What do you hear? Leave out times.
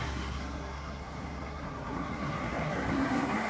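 Diesel trucks hauling car-transporter trailers driving past close by, engine drone and tyre noise swelling and fading as each goes by, with the engine pitch shifting as they change speed.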